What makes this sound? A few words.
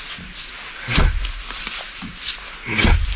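knocks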